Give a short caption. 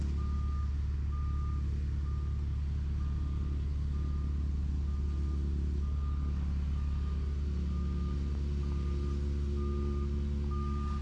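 An ASV RT-65 compact track loader running and working over gravel, with a whine that wavers up and down in pitch.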